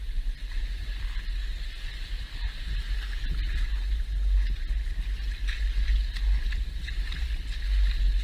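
Small lagoon waves washing in and out over the sand at the water's edge, with a steady deep rumble underneath.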